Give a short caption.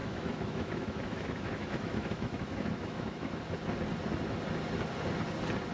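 Honda Gold Wing 1800 motorcycle's flat-six engine running steadily at cruising speed, with wind rushing over the microphone.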